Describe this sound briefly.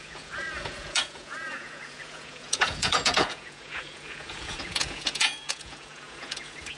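High-lift (kangaroo) jack being worked under a four-wheel drive.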